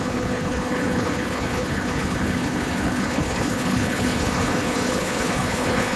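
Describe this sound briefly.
Fully automatic horizontal waste paper baler running: a steady machine hum with a constant whine in it.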